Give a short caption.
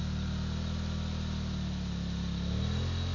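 Polaris ATV engine revving under hard throttle as the quad ploughs into a mud hole and its wheels spin, bogging down until it is stuck.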